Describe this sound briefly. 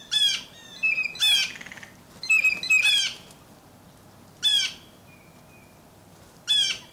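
Blue jays calling.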